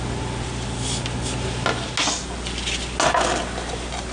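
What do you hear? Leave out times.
A few light clicks and taps of a soldering iron and solder wire being handled against a wire and a circuit board.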